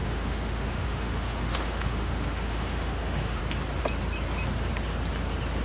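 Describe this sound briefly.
Steady rain falling.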